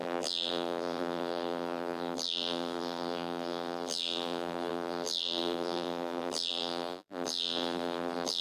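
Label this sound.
bird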